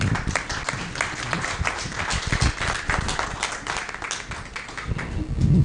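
A small audience clapping, thinning out near the end.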